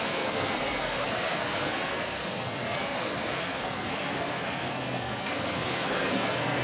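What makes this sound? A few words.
ocean waves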